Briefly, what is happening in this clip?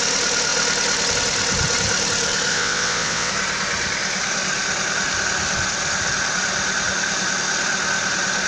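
Kia DOHC 16-valve four-cylinder engine idling with a fast, steady ticking: the tick that comes on for about a minute after a morning start.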